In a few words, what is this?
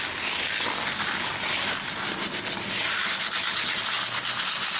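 hair washing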